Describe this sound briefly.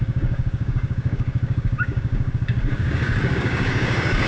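Jeep Wrangler engine running at a steady, pulsing idle close by.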